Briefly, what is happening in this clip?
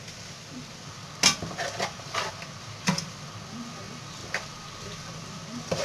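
A metal spoon stirring chopped offal meat in an aluminium frying pan, knocking and scraping against the pan in a series of sharp clinks.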